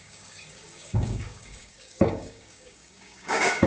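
Kitchen sink sounds: a dull knock about a second in, a sharper clatter of kitchenware a second later, then a short half-second rush of water near the end.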